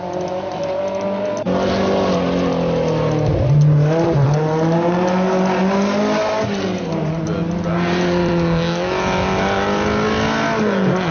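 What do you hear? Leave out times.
Hillclimb racing cars' engines revving hard as they pass, the pitch rising and falling with gear changes.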